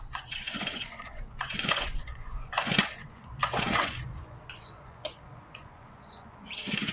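Honda four-stroke line trimmer being started by hand: a string of short rasping and squeaking strokes, fainter in the second half, before the engine fires right at the end.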